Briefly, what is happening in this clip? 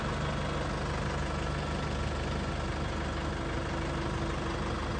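Truck-mounted cement mixer running, its diesel engine turning over steadily at idle.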